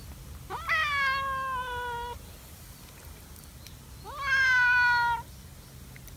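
Two cat meows: a long one just over half a second in that jumps up and then slides slowly down in pitch, and a shorter, louder one about four and a half seconds in.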